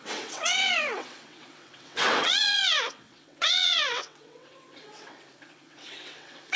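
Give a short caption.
A kitten meowing loudly and repeatedly: about seven high, arching meows at irregular intervals, the first the longest with a wavering pitch.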